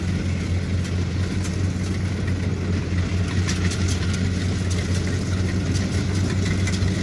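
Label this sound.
combine harvester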